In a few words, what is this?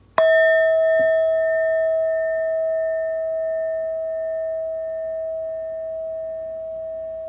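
singing bowl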